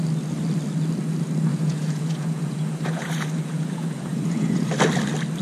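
Hooked redfish thrashing at the surface, splashing twice, about two and a half and four and a half seconds in, over a steady low hum.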